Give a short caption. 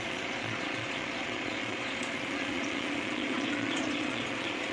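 Steady machine hum and hiss, with light water sounds from a hand moving through the water of a shallow basin.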